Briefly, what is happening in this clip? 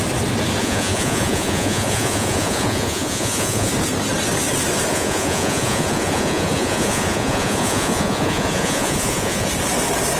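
Freight cars of a passing train rolling by close at hand: a steady, loud rumble and rattle of steel wheels on the rails.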